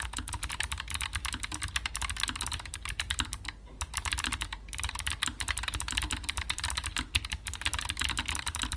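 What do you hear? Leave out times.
Continuous typing on a Keychron S1 low-profile mechanical keyboard with clicky Gateron Low Profile Blue switches and LSA double-shot PBT low-profile keycaps: a dense run of key clicks with a few brief pauses.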